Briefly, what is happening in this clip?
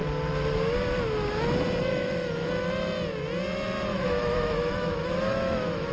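Racing quadcopter's electric motors and propellers whining, heard from on board, the pitch rising and falling constantly with the throttle.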